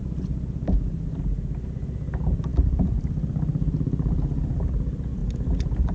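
Steady low rumble of wind buffeting the microphone over a kayak on open sea, with scattered faint clicks.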